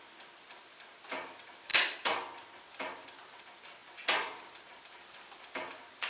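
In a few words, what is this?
wood fire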